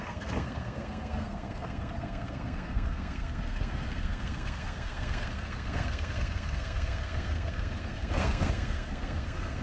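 A boat engine, most likely a longtail boat's motor, running at a steady low rumble. Two short knocks come near the end.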